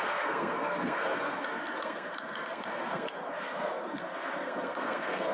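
Jet engine noise of a Boeing 787-8 airliner landing, a steady rushing sound as it touches down on the runway, with a few faint sharp clicks.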